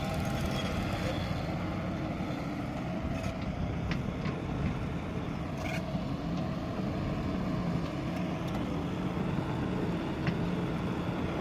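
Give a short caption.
Caterpillar E200B tracked excavator's diesel engine running steadily.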